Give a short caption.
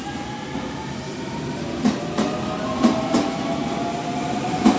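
JR Central 383 series Shinano limited-express electric train pulling out and accelerating.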